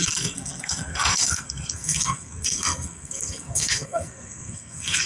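Bare feet squelching in soft, wet mangrove mud: faint, irregular wet squishes about a second apart.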